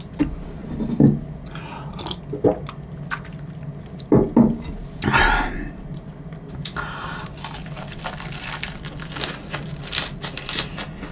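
Close-miked eating of a lettuce wrap of rice and ssamjang: crisp crunching of the fresh leaves and wet chewing, with a rustle of leaves about halfway and the crunching densest near the end.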